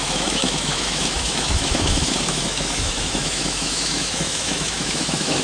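Low, steady hiss of a lit gas grill as bacon-wrapped chicken legs are set on the hot grate to sizzle, with a few low rumbling thumps about one and a half seconds in.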